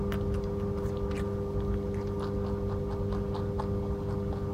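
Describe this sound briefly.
Pet rabbit chewing on a fresh carrot: small, irregular crunching clicks. Under them runs a steady low hum.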